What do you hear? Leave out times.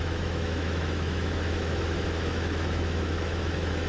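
Light aircraft's piston engine and propeller running steadily, heard inside the cabin as a loud, unchanging low drone with a rushing hiss over it.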